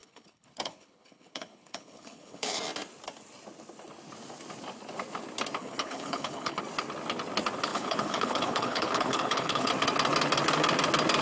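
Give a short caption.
2000 Yamaha Big Bear 400 ATV driveline knocking: a rapid, even clacking over the running engine.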